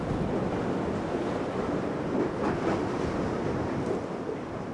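Wind buffeting the microphone over choppy channel water, with waves washing and splashing and a few louder surges about halfway through.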